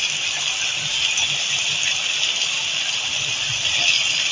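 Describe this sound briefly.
Steady hiss of tomato-onion masala sizzling and simmering in a pot on a gas stove.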